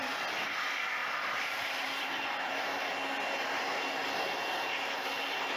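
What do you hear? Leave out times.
Electric air blower running steadily with a constant whine, blasting air through the fins of a dehumidifier's dusty coil to blow the dirt out.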